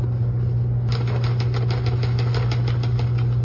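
A steady low hum, with a plastic food bag crinkling and crackling as it is handled from about a second in.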